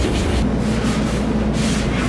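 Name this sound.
dish rack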